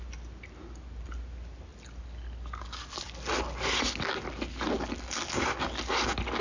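Biting into and chewing a mouthful of lettuce wrap: crisp leaf crunching loudly between the teeth in quick irregular crunches, starting about two and a half seconds in.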